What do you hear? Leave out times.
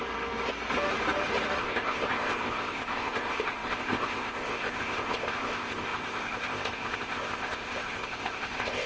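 Metal lathe running while a form tool plunge-cuts a groove into spinning brass bar stock, a steady dense cutting noise with fine crackle from the chips.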